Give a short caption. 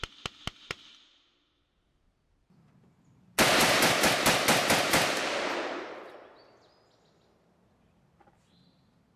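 Century Arms RAS-47 AK-pattern rifle in 7.62×39 fired in quick semi-automatic strings.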